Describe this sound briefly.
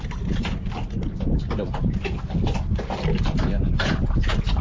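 Wind rumbling on the microphone, with water slapping against the hull of a wooden outrigger fishing boat in short, irregular splashes.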